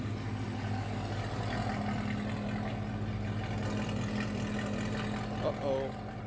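Car engine idling steadily with a low, even hum.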